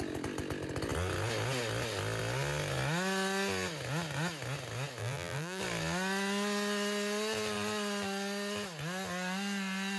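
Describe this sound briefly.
Two-stroke chainsaw revving up to full throttle and cutting into the trunk of a poplar being felled, held at a steady high pitch through long cuts.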